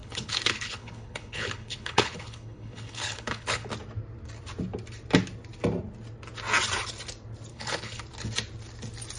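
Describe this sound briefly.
Plastic cling film being pulled out, torn and crinkled as it is pressed around a glass baking dish. Irregular rustling and crackling, with sharper crackles throughout.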